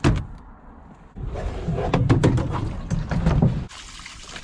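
Handling noise as a wooden cabinet panel is knocked and shifted, then a plastic water jug scraping and bumping as it is pulled out, with many sharp clicks. A steady hiss follows from about three and a half seconds in.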